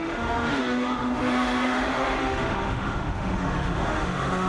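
Mazda race car's engine heard from inside the cockpit, running steadily at speed on track, its pitch stepping down about a second in as at a gear change.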